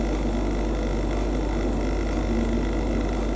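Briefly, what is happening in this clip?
Steady low hum and hiss of indoor room tone, with no bird calls heard.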